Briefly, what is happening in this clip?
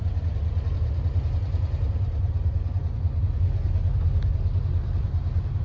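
A steady low rumble, like an engine idling, holding at an even level.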